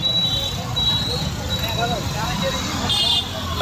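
Many motorcycles running together in a procession, a low engine rumble throughout, with crowd voices over it and short horn beeps near the start and about three seconds in.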